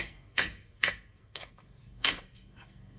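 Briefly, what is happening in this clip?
Irregular sharp metallic clicks and clanks, a dozen or so spread unevenly, as brake caliper parts, slide pins and pads are handled and set down, over a faint steady low hum.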